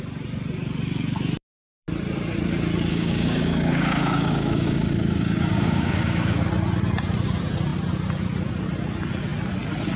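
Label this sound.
vehicle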